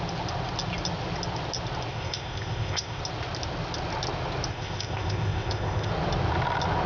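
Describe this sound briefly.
A cat licking water from a trickling faucet.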